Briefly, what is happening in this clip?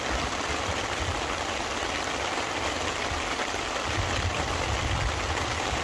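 Heavy rain pouring steadily onto the forest floor and leaf litter in a thunderstorm.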